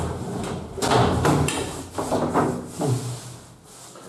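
A fitting being slid open, rubbing and sliding at first, then several sharp knocks and rattles that fade near the end.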